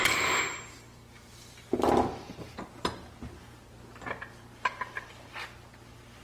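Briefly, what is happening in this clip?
Hand hammer striking the metal end fittings of a wooden wagon neck yoke held in a bench vise.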